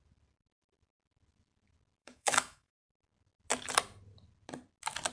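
Fingertips pressing into glossy slime on a glass plate, making short crackly popping sounds in four brief bursts over the second half.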